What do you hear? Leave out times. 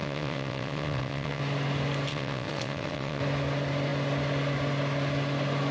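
Steady machine hum with a low, even drone and fainter higher tones, unchanging throughout.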